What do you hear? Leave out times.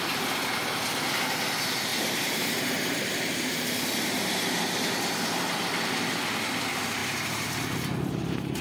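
Engine of a compost-making machine running steadily.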